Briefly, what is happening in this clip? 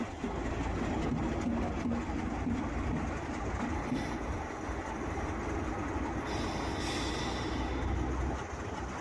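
A Class 33 diesel locomotive and a rake of old goods wagons roll slowly past with a steady rumble, their wheels clicking over the rail joints.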